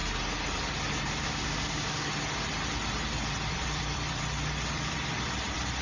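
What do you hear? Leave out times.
Heavy diesel truck engine running at low speed as the truck creeps forward, under the steady hiss of high-pressure water spray from a touchless truck-wash gantry.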